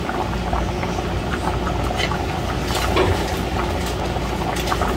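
A pan of sliced bell peppers, onions and mushrooms in gravy bubbling on the stove as a wooden spoon stirs them. There are scattered light clicks and scrapes of the spoon against the pan.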